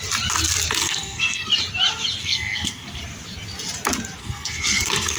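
Dry molded yellow-soil (sand-cement) cups crushed and crumbled by hand: a run of gritty crunches and crackles with loose powder trickling, the sharpest cracks at about four and five seconds in.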